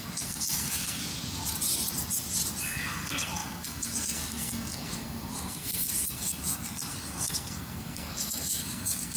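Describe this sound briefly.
Stiff folded paper crackling and clicking as triangular 3D origami units are handled and pushed into place, in scattered runs of small dry clicks over a low steady background hum.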